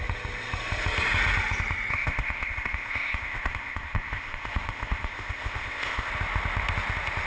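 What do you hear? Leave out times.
Wind buffeting the microphone of a camera on a moving bicycle, a steady rush with gusty low rumbling.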